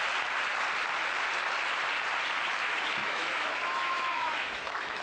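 Audience applauding, the clapping fading near the end, with a short curved tone, rising then falling, heard about four seconds in.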